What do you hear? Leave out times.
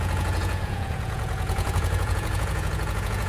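Heavy construction-machinery engine running steadily with a deep rumble that swells and eases, and a faint wavering whine now and then.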